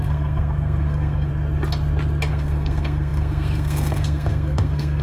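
A steady low hum with a few faint, short clicks and taps scattered through it.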